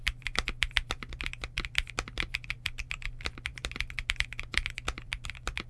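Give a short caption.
Stock Leobog K81 Ice Crystal 75% mechanical keyboard with PC/PBT keycaps being typed on continuously, a dense stream of keystroke clacks, over a steady low hum.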